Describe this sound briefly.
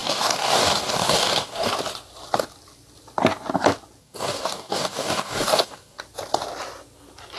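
Plastic mailing bag crinkling and rustling in bursts as lure packages are pulled out and handled, with three sharp knocks spread through.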